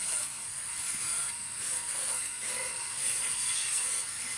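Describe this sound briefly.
Band saw running and cutting through a thick block of wood: a steady hiss.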